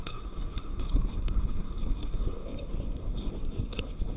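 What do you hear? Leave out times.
Scattered small clicks and taps of pliers and a metal jig being handled while a hook is worked out of a small tautog's mouth.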